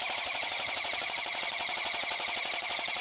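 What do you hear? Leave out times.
Airsoft machine gun firing one long full-auto burst.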